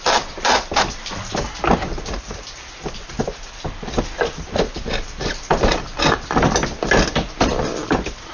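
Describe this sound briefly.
A small mower tire being worked off its rim on a manual mini tire changer: irregular clanks, clicks and rubbery scrapes from the steel bar and the tire as the bead is forced over the rim.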